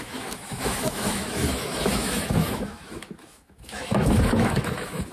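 Cardboard scraping and rubbing as a cardboard gift box is worked up out of a large corrugated shipping carton, then a few sharp knocks of the boxes bumping near the end.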